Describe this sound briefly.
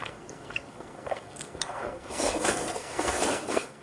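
Close-miked eating of chicken kalguksu: several loud slurps of the knife-cut noodles and broth, with soft wet chewing clicks between them.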